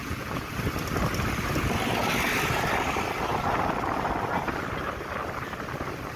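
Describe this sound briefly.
Steady road and wind noise from riding in an open-sided tuk-tuk moving through traffic, with the vehicle's small engine running underneath.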